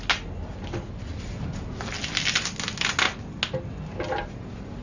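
Bitter leaves being torn into small pieces by hand, making crisp tearing and rustling in short bursts, the longest and loudest about two to three seconds in. There is a single sharp click about three and a half seconds in.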